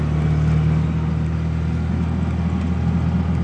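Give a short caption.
Engine of a Bajaj Maxima Z three-wheeler running steadily under way with a low drone.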